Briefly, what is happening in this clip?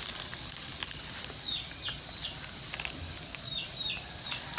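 Steady, high-pitched chorus of insects in dense tropical vegetation.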